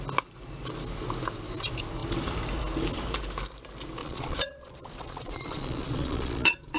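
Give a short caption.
Chicken pieces sizzling in a glass Visions pot while a spatula stirs them, with small scraping clicks throughout.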